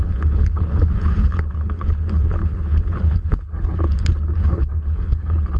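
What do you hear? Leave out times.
Wind buffeting a mast-mounted GoPro's microphone as a low, steady rumble, with water splashing and spray hitting the camera.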